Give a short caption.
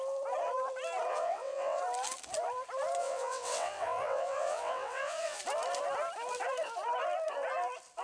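A pack of beagles baying without a break, many voices overlapping: hounds in full cry running a rabbit's track.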